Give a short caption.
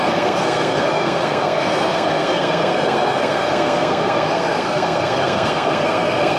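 Intermodal freight train hauled by a Class 185 Bombardier Traxx electric locomotive passing close by.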